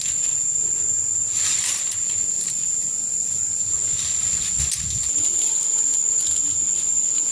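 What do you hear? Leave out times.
Insects droning outdoors: one steady, high-pitched buzz that holds unbroken, with a few brief rustles now and then.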